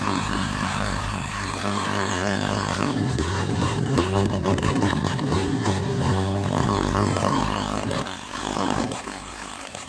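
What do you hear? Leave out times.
Motorcycle burnout: the engine revving hard with the rear tyre spinning against the ground.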